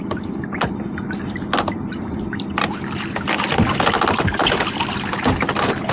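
A crab pot being hauled up out of the sea against the side of a boat: water splashing and streaming off the pot's mesh, with sharp knocks as it bumps the hull. It gets busier and louder about halfway through as the pot clears the surface.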